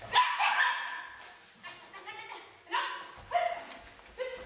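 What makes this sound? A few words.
dog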